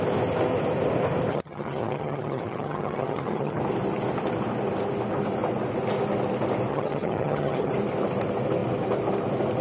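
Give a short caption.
Onion peeling machine running steadily with water from a hose washing through its spinning drum, the motor humming under the churning and splashing of water as wet onion skins drain out of the outlet.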